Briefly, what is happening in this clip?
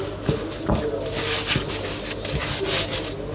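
Hands folding and rolling soft bread dough on a floured countertop.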